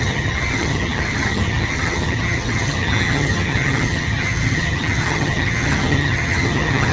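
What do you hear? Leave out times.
Electric trains passing close.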